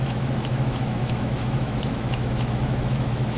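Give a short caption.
Gloved hands folding and rolling a flour tortilla on a plastic cutting board: faint rustles and light scattered ticks, over a steady low hum.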